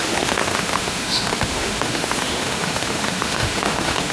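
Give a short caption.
Steady, dense pattering of many tiny ticks, like rain falling on surfaces.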